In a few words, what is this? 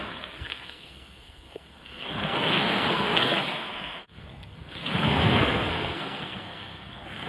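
waves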